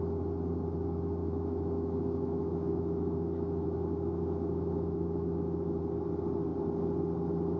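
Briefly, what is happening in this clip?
Cabin drone of a De Havilland Canada Dash 8 Q400's six-bladed propeller and PW150A turboprop engine during the climb after take-off, heard from inside the cabin beside the propeller. It is a steady, deep hum with several held tones over a rumble.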